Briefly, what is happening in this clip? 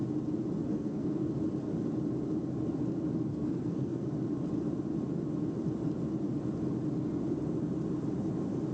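Steady cabin noise inside a Boeing 737-300 airliner in flight: the even rush of airflow and its CFM56-3 turbofans, heaviest in the low-middle range.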